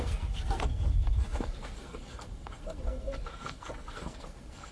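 Wooden poles knocking and clattering against each other as they are stacked upright against a rock, a run of irregular sharp knocks and clicks.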